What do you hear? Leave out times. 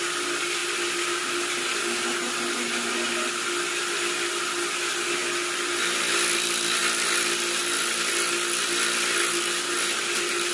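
Cylinder boring machine running steadily as its boring bar cuts the bore of a motorcycle cylinder, a constant hum with an even hiss of cutting.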